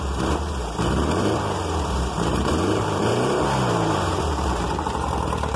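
Volkswagen air-cooled flat-four engine with 150,000 miles on it, revved up and back down a few times by hand at the carburettor linkage, then settling toward idle near the end.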